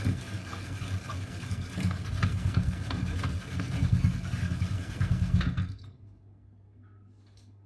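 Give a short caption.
Homemade magnet-engine rig running: its crankshaft, stack of disc magnets and chain sprocket spinning with a loud, noisy mechanical whir.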